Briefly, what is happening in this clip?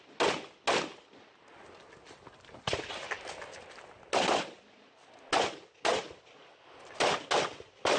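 AR-15-style carbine being fired rapidly: about twenty sharp shots, many in quick pairs and short strings, with brief pauses between strings.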